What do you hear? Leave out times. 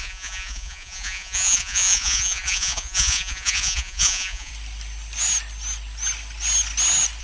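Swiftlet colony roosting call, a recorded lure played to draw swiftlets to roost and settle in a swiftlet house.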